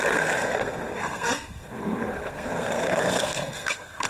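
Skateboard wheels rolling on concrete. Near the end the tail snaps sharply as the board is popped into a flip trick, and about half a second later comes the loudest sound, the clack of the board landing.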